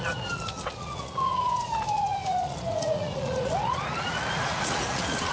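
Police car siren in slow wail mode, heard from inside the pursuing patrol car. The wail falls steadily for several seconds, climbs back up about three and a half seconds in and starts to fall again, over the steady low rumble of the car's engine and tyres.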